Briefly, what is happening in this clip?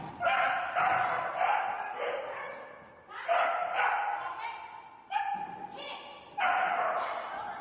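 A dog barking over and over in quick runs of short barks, echoing in a large indoor arena.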